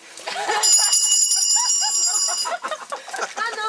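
A high, bell-like ringing of several steady tones lasts about two seconds, starting about a second in and cutting off sharply.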